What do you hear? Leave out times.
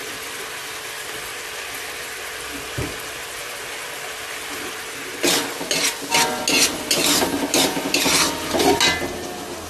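Spice paste frying gently in an aluminium wok, a steady low sizzle.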